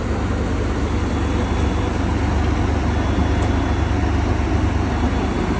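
Steady rumble of a motor vehicle's engine and road noise, even and unbroken.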